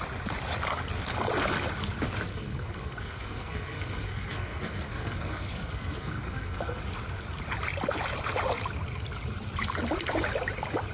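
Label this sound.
water splashing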